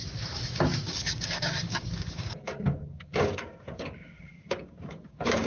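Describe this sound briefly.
Paper and craft supplies handled on a tabletop.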